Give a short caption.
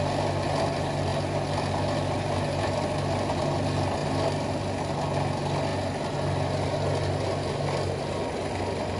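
A portable gasoline generator and a New Holland skid steer loader's diesel engine running together as a steady mechanical drone.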